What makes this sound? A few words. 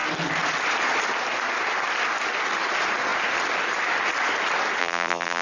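applause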